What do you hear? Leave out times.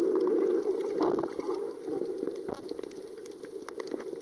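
Muffled water noise picked up by a camera held underwater, a steady dull rush scattered with many sharp clicks and crackles.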